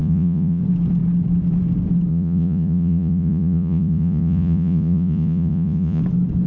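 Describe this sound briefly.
Airbus A350-900 cabin noise while taxiing: a steady low drone from the idling engines and cabin air system, with a few faint knocks.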